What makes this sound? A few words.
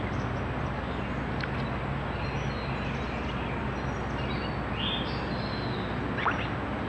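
birds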